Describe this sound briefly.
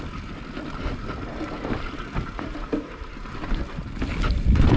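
Transition Patrol mountain bike riding down a dirt trail: steady tyre noise over dirt and rock, with the bike rattling and several sharp knocks from bumps.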